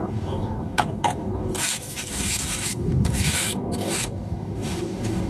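Concrete block masonry work: a trowel and block scraping and rasping against wet mortar as a block is set on the wall. There are two sharp taps about half a second in, then three rough scrapes about one and a half to three and a half seconds in.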